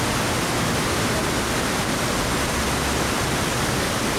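Steady rushing noise with a low rumble underneath, unchanging throughout.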